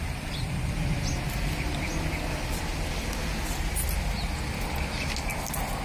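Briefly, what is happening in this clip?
Outdoor ambience: a steady low rumble with scattered small clicks and rustles, over a faint steady high tone.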